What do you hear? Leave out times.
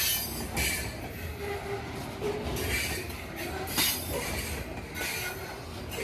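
Freight train of covered hopper cars rolling past at close range: a steady low rumble of steel wheels on rail.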